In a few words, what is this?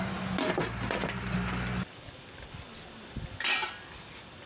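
rooster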